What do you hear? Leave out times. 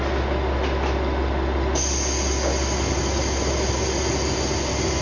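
KiHa 47 diesel railcar under way, heard from inside the passenger car: the steady running noise of the diesel engine and the wheels on the rails.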